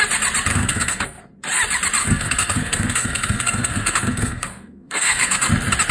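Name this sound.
motorcycle engine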